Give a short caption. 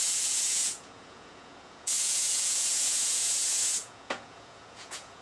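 HVLP spray gun on an air compressor spraying urethane finish.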